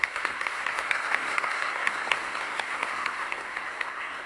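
Audience applauding, a dense patter of many hands that begins at once and dies away near the end.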